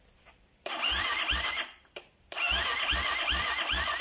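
The Xmoto 250 four-stroke's electric starter cranks the engine in two bursts: a short one about a second in, then a longer one of nearly two seconds. A whine comes with a low thump at each compression stroke, and the engine does not fire. The starter turns again after its stuck carbon brushes were freed.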